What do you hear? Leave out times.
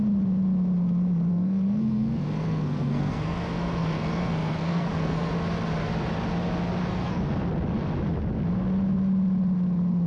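Big-block Chevrolet V8 of a dirt modified heard onboard at racing speed, running hard and loud. Its note holds mostly steady but drops and climbs again several times as the throttle comes off and back on through the turns.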